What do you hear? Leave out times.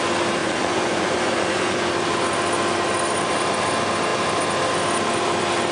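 FlightStar ultralight's engine and propeller droning steadily in cruise flight, over a constant rush of wind noise.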